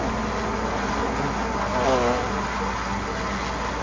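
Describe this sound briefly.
Steady drone of a honeybee swarm clustered in a tree.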